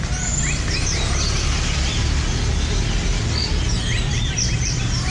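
Several competition songbirds chirping and whistling at once: many short, overlapping calls and trills, some rising and some falling, over a steady low rumble.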